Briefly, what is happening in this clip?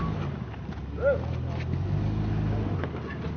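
Toyota Land Cruiser FZJ80's 4.5-litre straight-six engine revving in repeated surges as it crawls up over boulders.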